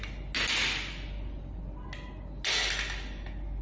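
Two sharp plastic clacks about two seconds apart, each trailing off briefly, as the cover is taken off a small plastic wall-panel LED strip controller by hand.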